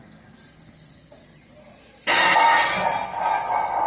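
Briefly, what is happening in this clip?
A few faint bird chirps in a mostly quiet stretch.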